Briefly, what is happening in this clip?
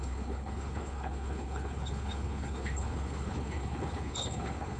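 Shantui crawler bulldozer's diesel engine running steadily as it pushes sand, with its steel tracks rattling and giving small scattered squeaks.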